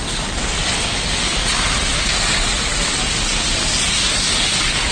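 Rainy city street ambience: a steady hiss of rain and tyres on wet road over a low traffic rumble, with a few drops tapping on an umbrella.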